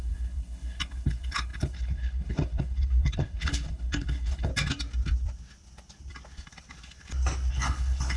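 Irregular metallic clicks and taps of a hand tool and wire spokes as the spokes are worked loose at the rim of a Yamaha RD50 moped's spoked wheel, over a low steady hum. The clicking stops a little past halfway through.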